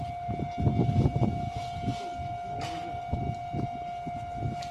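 Japanese level-crossing warning bell sounding steadily while the crossing is active. Low, irregular rumbling and knocks run beneath it, loudest about a second in.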